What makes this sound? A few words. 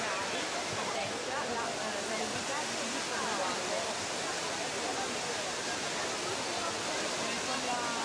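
fountain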